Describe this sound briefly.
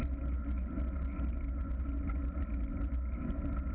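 Steady wind and road rumble on the microphone of a bike-mounted action camera while riding, loud and heavy in the low end, with a steady hum over it.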